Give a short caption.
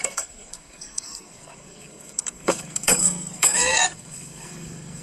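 Metal hand tools clicking and clattering against a Hero Honda Passion Pro's clutch assembly as parts are fitted and tightened.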